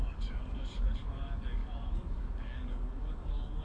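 Engine and road noise of the harness-racing start car heard from inside its cabin: a steady, heavy low rumble, with indistinct voices over it.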